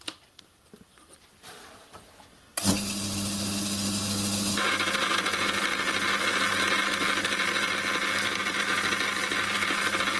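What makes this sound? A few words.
lathe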